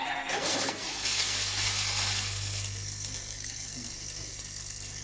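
Granule packing machine's two-scale linear weigher running. Granules rattle and pour off the vibrating feed trays into the weigh hoppers, loudest in the first few seconds and then easing. A steady electric hum from the feeders sets in about a second in and keeps going.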